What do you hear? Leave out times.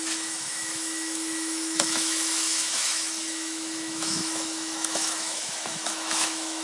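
Vacuum cleaner running through a Guttervac pole and bend, sucking moss and pine-needle debris out of a roof gutter.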